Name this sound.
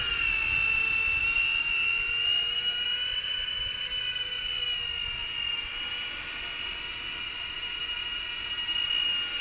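ducted fan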